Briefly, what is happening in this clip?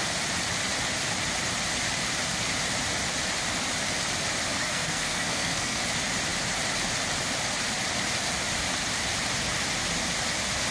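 Water spilling in thin sheets down a stone-block waterfall fountain into its basin: a steady, even rush.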